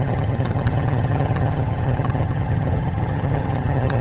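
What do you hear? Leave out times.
Harley-Davidson Sportster 883's air-cooled V-twin engine running steadily as the bike rides along.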